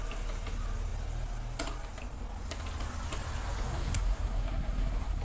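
Computer keyboard keys clicking as a word is typed, then a few scattered mouse clicks as the text is selected and formatted, over a steady low hum.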